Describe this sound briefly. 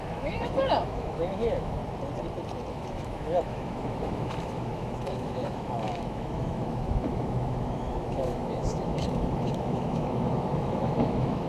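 Steady low outdoor rumble of wind and traffic.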